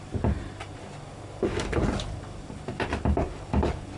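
A spoon stirring thick kefir pancake batter in a plastic bowl: faint scrapes and taps of the spoon against the bowl, in a few short clusters.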